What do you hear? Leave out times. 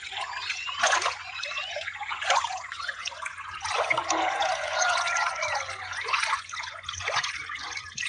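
Natural spring water trickling and gurgling over rocks in a shallow stream, with small drips and splashes.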